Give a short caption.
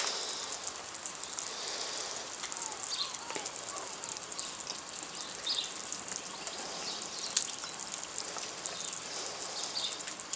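A pot of stew simmering over an open wood fire.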